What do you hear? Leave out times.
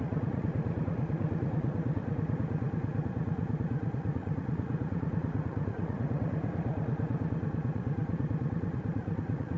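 Indian Scout Sixty's liquid-cooled V-twin idling steadily while stopped.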